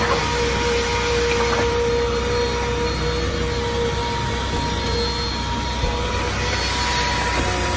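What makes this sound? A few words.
vacuum cleaner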